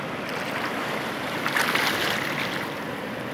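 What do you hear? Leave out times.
Fast-flowing, silty river rushing steadily past, water washing around rocks at the edge.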